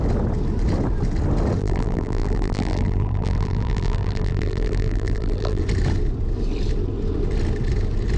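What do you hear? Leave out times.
Steady city street traffic and road noise with a low rumble, picked up from a moving bicycle, with a few short knocks along the way.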